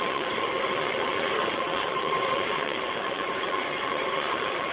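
Diesel locomotive heard from inside its cab while running along the line: a steady, unbroken engine and running noise with a faint steady hum through it.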